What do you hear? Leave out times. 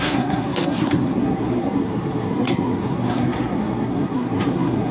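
Steel nail-stamping plates being slid into and tapped against the clear plastic sleeves of a zippered storage case: scattered light clicks and plastic rustling, over a steady low hum.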